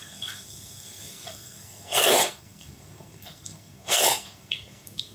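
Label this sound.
sipping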